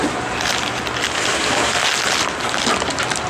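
Package wrapping rustling and crinkling as it is handled, with irregular small crackles and one louder crackle about two seconds in.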